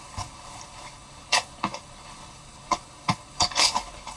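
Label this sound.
camera handling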